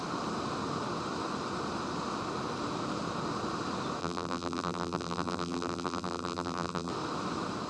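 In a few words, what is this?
running water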